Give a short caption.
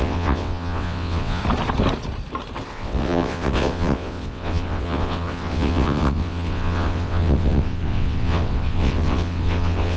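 Mountain bike descending a rooty dirt trail: tyres rolling and skidding over dirt and roots, with frequent short knocks and rattles from the bike, over steady wind rumble on the camera microphone.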